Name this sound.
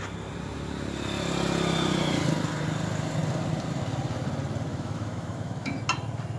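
vehicle engine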